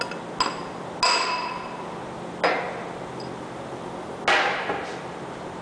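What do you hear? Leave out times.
Four-pound hammer striking a punch against the stuffing box of a Dragon 250 centrifugal pump, driving the stuffing box loose from the back of the pump.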